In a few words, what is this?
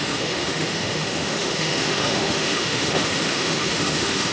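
frying food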